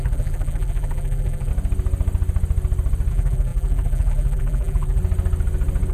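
Helicopter flying low over a cornfield, its main rotor giving a fast, even thudding beat over a steady engine drone. It is making passes along the corn rows, using its rotor downwash to blow pollen onto the plants.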